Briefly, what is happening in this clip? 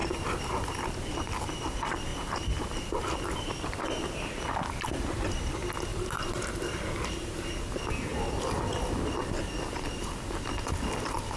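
A person eating mutton biryani: quiet chewing and mouth sounds with scattered light clicks and scrapes of a metal spoon on the plate.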